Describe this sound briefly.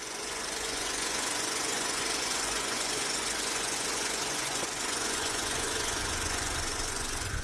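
Steady road noise of a car driving on a highway.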